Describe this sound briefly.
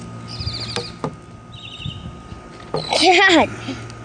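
Hard plastic parts of a Nerf Rival target stand clicking and knocking as they are handled and snapped together, with birds chirping now and then in the background. A short burst of voice.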